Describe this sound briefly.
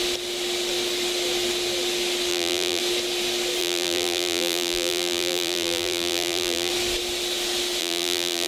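Shop vacuum switched on.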